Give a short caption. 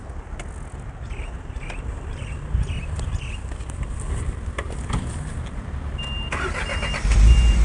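Box truck's engine running low.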